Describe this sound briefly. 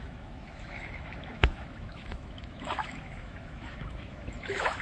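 Small waves lapping gently at the edge of the estuary.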